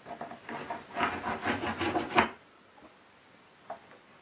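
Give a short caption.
A hand tool filing and scraping the edges of a stainless steel rudder iron fitting in several bursts of quick strokes, with short pauses between them.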